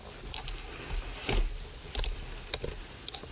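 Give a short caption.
Handling noise from a video camera being moved and set in place.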